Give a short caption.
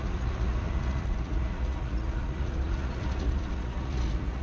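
Old John Deere industrial tractor's engine running steadily at road speed, heard from inside the cab, with rattles and knocks from the machine on a gravel road.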